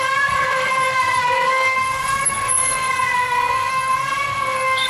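A single long, steady horn-like tone with overtones, wavering slightly in pitch.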